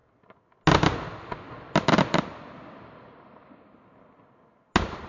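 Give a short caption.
Aerial firework shells bursting in a night display, loud booms each trailing off in a long fading echo.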